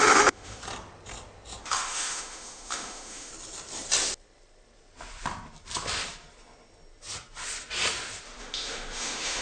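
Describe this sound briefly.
Self-adhesive vinyl floor planks being handled and laid: backing paper torn, peeled and crumpled, with irregular scraping, rustling and short knocks of planks set down and pressed into place.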